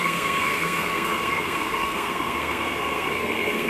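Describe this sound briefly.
A train running past on the rails.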